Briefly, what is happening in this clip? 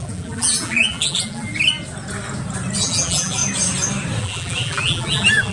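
Oriental magpie-robin (kacer) singing: a rapid, varied run of short sharp chirps and whistle notes.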